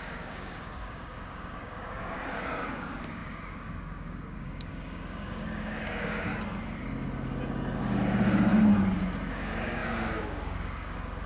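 Ford Expedition's engine running as the SUV is driven slowly, swelling and rising in pitch a little past the middle before settling again; two short sharp clicks.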